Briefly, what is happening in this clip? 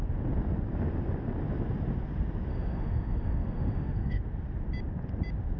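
Wind buffeting the camera microphone during a paraglider flight.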